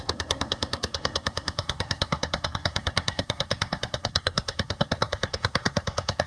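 Small open boat's engine running steadily with a fast, even beat of about ten pulses a second.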